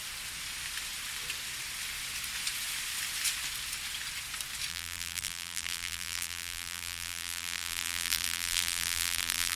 1/arundo tanz - arundo tanz